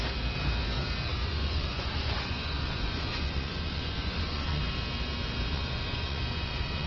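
Steady electrical hum with a faint high whine, the running noise of water-treatment equipment such as pumps.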